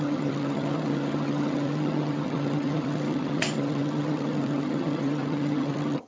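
Steady hum of a spray booth's ventilation fan, with one brief hiss of air a little past halfway; the hum cuts off suddenly near the end.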